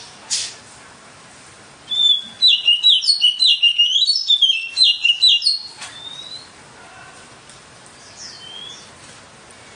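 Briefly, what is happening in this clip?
Oriental magpie-robin singing.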